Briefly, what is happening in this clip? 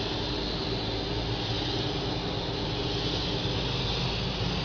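Compressed-air paint spray gun hissing steadily as a car body is sprayed, over the low rumble of a paint booth's ventilation, with a low hum that comes and goes.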